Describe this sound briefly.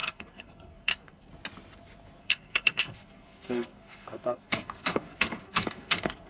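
Metal tools tapping and clinking against a Toyota AE86 differential carrier, a string of sharp metallic taps, some ringing briefly. It is the sound of the side-bearing adjustment that moves the ring gear closer to the drive pinion to set backlash.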